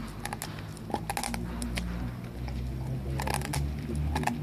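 Czechoslovakian wolfdog chewing a meaty bone, its teeth crunching and cracking on the bone in irregular clusters. The loudest cracks come about one and a half seconds in and again around three and a half seconds.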